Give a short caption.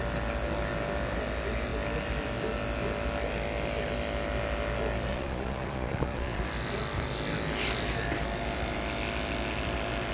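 Cordless electric hair clipper running with a steady hum as its blade cuts close-cropped hair along the side and back of the head.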